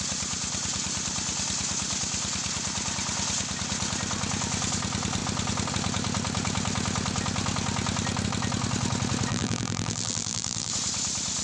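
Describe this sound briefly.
Portable circular sawmill ripping a gmelina (white teak) beam: the stationary diesel engine driving it runs steadily with a fast low chugging, under the hiss of the blade cutting through the wood.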